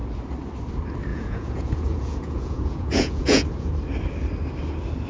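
Two quick, breathy puffs of a person's breath about half a second apart, some two and a half seconds in, over a quiet background.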